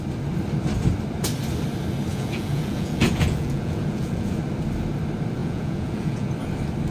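Cabin noise inside a moving city shuttle bus: a steady low rumble from the drive and tyres, with a couple of sharp knocks about one and three seconds in.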